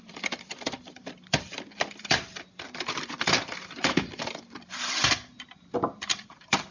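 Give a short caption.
A VHS tape in its case being handled and turned over in the hand: a run of irregular plastic clicks and knocks, a few of them sharp and loud, with short rustles in between.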